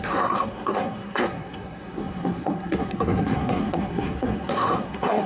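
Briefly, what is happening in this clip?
Tomatoes being stirred into a frying onion and spice masala in a pan: repeated scraping and knocking against the pan over a light sizzle.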